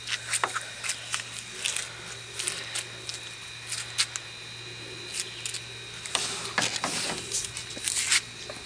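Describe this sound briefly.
Handling noise: irregular clicks, taps and knocks from the camera being moved and the blade being handled, over a steady low hum.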